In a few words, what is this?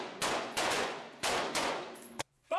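rifle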